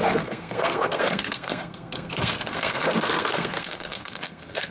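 Plastic bait packages crinkling and rustling as a hand digs through a cardboard tackle subscription box: a quick run of small clicks and crackles, busiest in the first three seconds or so and thinning out toward the end.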